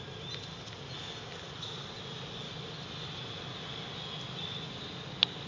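Insects in the forest making a steady, high drone, over a low outdoor background hum. One sharp click sounds near the end.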